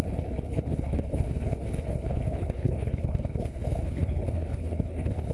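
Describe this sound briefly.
Harley-Davidson V-twin engine of a chopper trike running steadily while riding in traffic.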